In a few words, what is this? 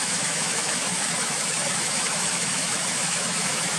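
stream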